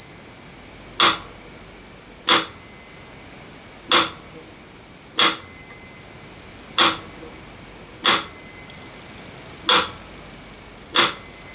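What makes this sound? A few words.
metronome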